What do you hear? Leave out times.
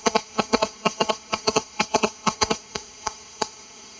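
A run of sharp clicks over an almost silent background.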